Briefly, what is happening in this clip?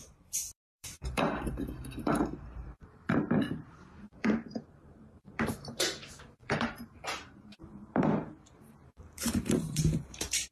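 A large sea snail being handled and pried from its shell on a wet, hard surface: a run of sharp clicks and knocks of shell, with wet squishing of the flesh.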